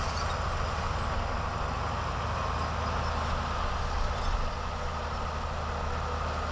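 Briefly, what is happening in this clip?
Heavy diesel engines of a dump truck and a LiuGong B160C crawler bulldozer running at work. The rumble changes character a couple of times as the machines change.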